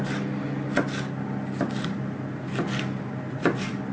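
Kitchen knife slicing a yellow bell pepper on a wooden cutting board: separate cuts about a second apart, each a short knock of the blade through the pepper onto the board.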